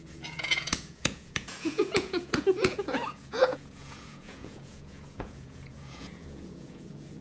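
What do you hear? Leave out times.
Table cutlery scraping over toast and china plates.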